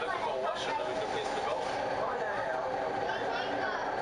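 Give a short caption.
Indistinct passenger chatter inside a moving Canada Line metro train, over the train's steady running noise, which carries a few held tones.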